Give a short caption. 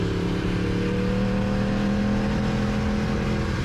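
2019 Yamaha R1's 998 cc crossplane inline-four running under way.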